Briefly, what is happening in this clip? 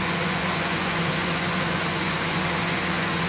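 Borewell drilling rig and its air compressor running.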